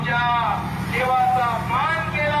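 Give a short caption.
A rally speech heard over public-address loudspeakers, in short phrases, over a steady low hum.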